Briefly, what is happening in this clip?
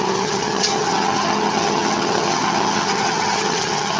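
Truck-mounted leaf vacuum running steadily, its engine and fan giving a constant hum whose pitch wavers slightly, with a rushing noise as leaves are sucked up through the wide intake hose.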